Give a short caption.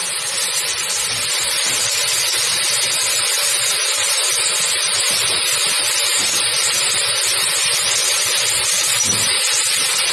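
Steady sizzling hiss of red-hot metal balls melting into a block of ice, the meltwater flashing to steam.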